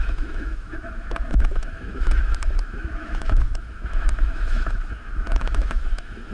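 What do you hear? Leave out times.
Skis scraping and chattering over chopped-up, tracked snow on a downhill run, with wind rumbling on a helmet-mounted microphone. Irregular thumps come as the skis ride over bumps.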